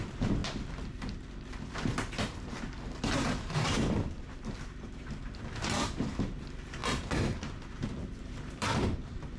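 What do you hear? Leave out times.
Clear PVC greenhouse roof panels being handled overhead against a wooden frame.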